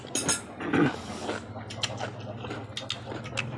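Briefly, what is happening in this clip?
Close-up eating sounds: chewing and crunching of raw vegetables and octopus, many short clicks and crunches, over a steady low hum.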